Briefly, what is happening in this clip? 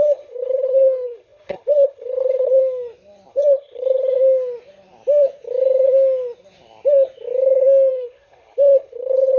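White ringed turtle dove (puter) cooing over and over in its two-part call: a short clipped note.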